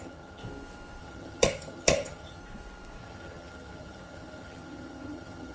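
Three sharp computer mouse clicks: one right at the start, then two close together about a second and a half later. A steady faint hum lies underneath.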